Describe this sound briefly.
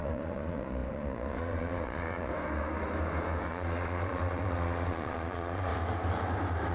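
A pack of superbikes racing past together, many engines at high revs blending into one continuous howl.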